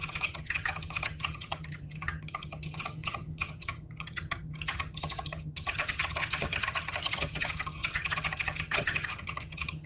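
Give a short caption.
Fast typing on a mechanical computer keyboard: a dense run of key clicks with a few short pauses.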